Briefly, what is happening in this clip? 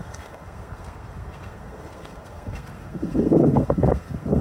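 The sliding side door of a Citroen Dispatch van being opened.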